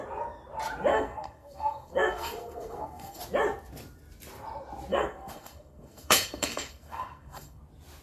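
A dog barking repeatedly, short calls falling in pitch about once a second, with a single sharp knock about two-thirds of the way through.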